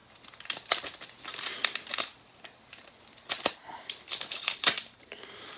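Wrapper of an Elite Extra Edition baseball card pack crinkling and tearing as it is pried open by hand, in irregular crackles. The pack is tough to open.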